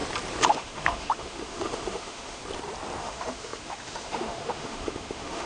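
River water gurgling and lapping, with an irregular patter of small splashes and blips.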